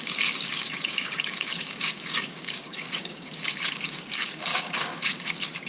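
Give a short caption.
Engine coolant pouring from a jug through a plastic funnel into a car's radiator.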